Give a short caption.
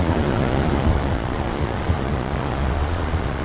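Sea surf: small waves breaking and washing up the sand, with wind rumbling on the microphone.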